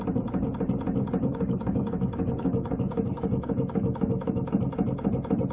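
Model flame-eater (vacuum) engine with a water-cooled cylinder running steadily, ticking evenly about six times a second over a steady low hum.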